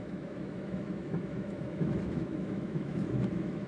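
Car running along a road, heard from inside the cabin: a steady low rumble of engine and tyre noise.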